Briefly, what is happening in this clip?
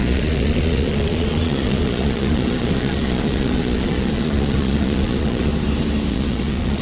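Diesel engine of a backhoe loader running steadily as it clears ground.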